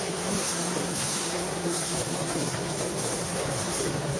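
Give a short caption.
Jet ski engine running steadily at an even cruising speed, a constant drone, with the rush of water and wind on the microphone.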